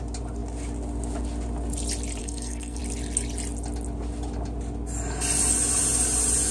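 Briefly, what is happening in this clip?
Water being added to a pot of gumbo roux and chopped vegetables.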